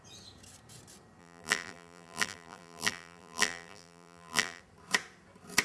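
A vegetable peeler scraping a carrot faintly, then a small kitchen knife cutting the carrot into rounds on a wooden board: seven sharp, even knocks, a little under two a second, as each slice goes through and hits the board.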